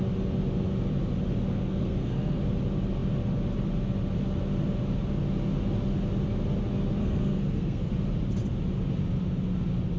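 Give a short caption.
Mercedes-AMG CLA 45's turbocharged four-cylinder heard from inside the cabin, cruising at about 245 km/h under heavy wind and road noise.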